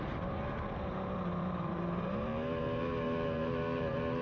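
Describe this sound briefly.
A 60 hp outboard engine on a racing powerboat, heard on board at close range.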